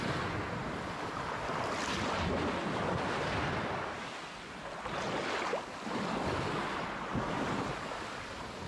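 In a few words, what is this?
sea waves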